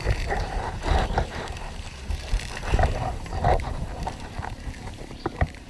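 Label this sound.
carabiner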